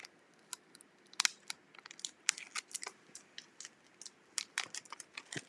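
Clear vinyl transfer tape being peeled off an adhesive vinyl decal on a glitter Christmas ornament, giving irregular sharp crackles and clicks.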